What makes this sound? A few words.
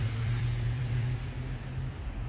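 car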